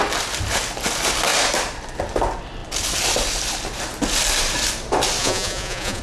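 Plastic cling wrap crinkling in several short bursts as it is torn from its box and pressed over a glass bowl.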